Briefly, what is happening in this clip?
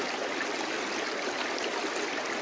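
Brook water running and burbling over stones in a steady, even rush.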